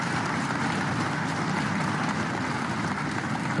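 Snooker arena audience applauding a shot: steady clapping.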